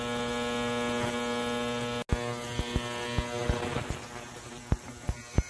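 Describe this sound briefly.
Ultrasonic cleaner running with a steady electric buzzing hum, its bath full of small model-car parts.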